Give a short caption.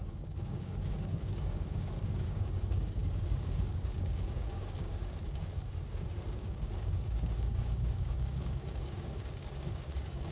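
Heavy rain beating on a car's roof and windshield, heard from inside the cabin, over the steady low rumble of the car driving on wet road.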